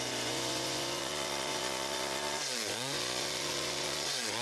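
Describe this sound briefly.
Chainsaw engine running under load, cutting into a large log.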